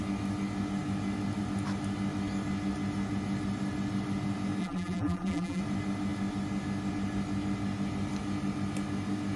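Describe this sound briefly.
About 30-year-old Carrier split-system outdoor condensing unit running in cooling: a steady hum from the compressor and condenser fan, with two strong low tones.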